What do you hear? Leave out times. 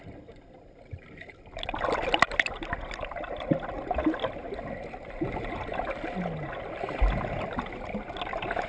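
Muffled underwater sound of a freestyle swimmer's arm strokes and kicks churning the water, picked up by a submerged camera.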